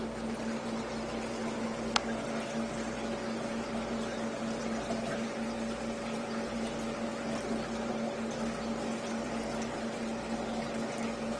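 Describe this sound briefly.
A small pump running steadily, a constant hum over a hiss like running water. A few sharp clicks sound through it.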